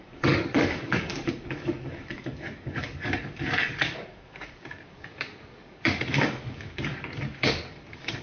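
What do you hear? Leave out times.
Hands pulling wiring loose from a box fan's plastic housing: scattered clicks, knocks and rustling of plastic and wire, in irregular spells with short pauses.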